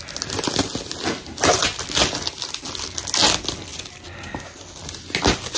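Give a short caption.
Clear plastic shrink-wrap being torn and peeled off a boxed diamond painting kit, crinkling in irregular rustles.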